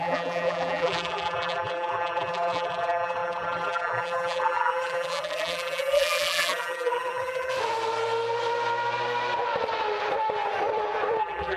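Formula One car in black-and-gold Lotus Renault livery passing at speed with a high-pitched engine note. The note rises as the car approaches, is loudest about six seconds in, and drops sharply in pitch as it goes by. It then holds a lower note that sinks slowly as the car moves away.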